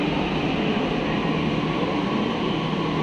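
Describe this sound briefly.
Steady rumble of a Delhi Metro train in an underground station, with no separate knocks or squeals.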